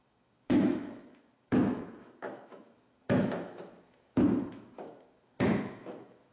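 White rubber mallet striking a tool set against the carpet edge at the baseboard: six heavy, dull blows roughly a second or so apart, some followed by a lighter tap.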